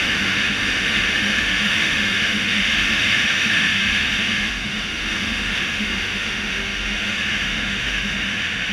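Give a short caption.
Trail motorbike riding along a dirt track: its engine running steadily at speed under heavy wind rush on the bike-mounted microphone.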